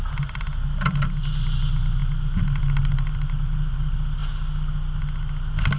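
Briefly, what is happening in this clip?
Diesel engine of a B-double tipper semi-trailer truck running steadily, a loud low hum.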